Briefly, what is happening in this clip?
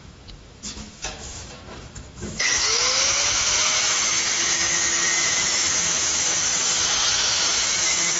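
Angle grinder with a 3M Roloc abrasive disc engine-turning an aluminum sheet.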